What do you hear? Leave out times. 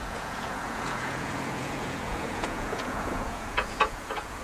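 Narrow-gauge steam locomotive being swung round on a turntable: a steady rushing rumble.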